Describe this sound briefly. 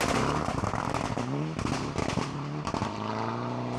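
Rally car engines at full throttle, one car after another, revving up and dropping back through the gear changes.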